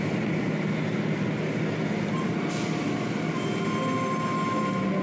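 Automatic car wash heard from inside the car: cloth brushes and foam-soaked strips scrubbing over the body and windshield with water spraying, over the steady hum of the wash machinery.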